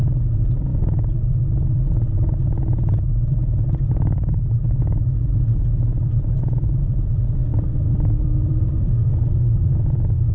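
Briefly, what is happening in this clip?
Dacia Duster 4x4's diesel engine and Falken Wildpeak all-terrain tyres heard from inside the cabin while driving a gravel dirt track: a steady low rumble with occasional knocks and clatter over bumps.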